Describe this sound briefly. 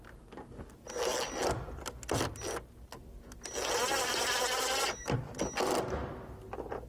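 Cordless drill-driver driving the grab handle's mounting screws into the roof trim.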